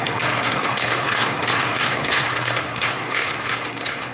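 Ratchet wrench clicking in quick, irregular runs as it turns the service valve stems on a Carrier 5-ton refrigeration compressor, front-seating the suction and discharge service valves to isolate the compressor. The clicks thin out near the end.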